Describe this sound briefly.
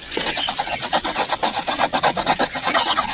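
Sandpaper wrapped around a marker pen scraping back and forth inside the hole of an old plastic water-pipe fitting, a quick rhythmic rasping as it scrubs out the grime.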